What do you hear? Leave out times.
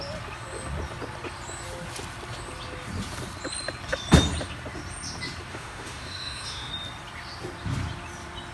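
Small birds chirping on and off over a faint low background hum. A few sharp clicks stand out.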